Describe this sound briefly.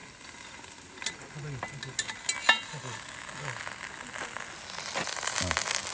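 Food sizzling in a pot hung over a charcoal fire.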